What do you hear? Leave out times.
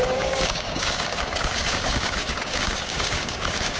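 Footsteps and the rub of a worn camera as its wearer walks, a running stream of soft knocks over steady street noise.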